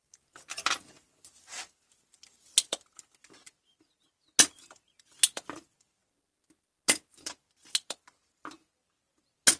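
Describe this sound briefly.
Spring-loaded desoldering pump snapping as it is fired and re-cocked, sucking solder from a circuit board's joints.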